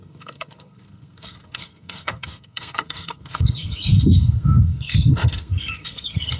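Nias hill mynas calling from their cages: a run of sharp clicks, then louder, denser calls from about halfway, and a held whistling call near the end.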